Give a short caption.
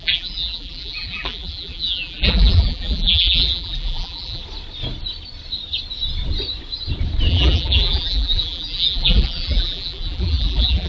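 Small finches, Eurasian siskins and common redpolls, twittering continuously at a feeder.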